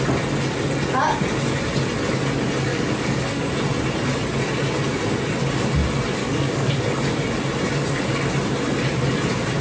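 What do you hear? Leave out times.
Water from a tap running steadily into a bathtub, with a few small knocks and splashes.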